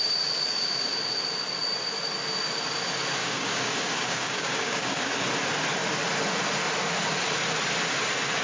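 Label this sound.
train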